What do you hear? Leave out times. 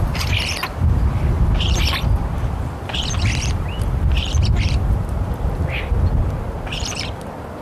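Common starlings calling at a feeder.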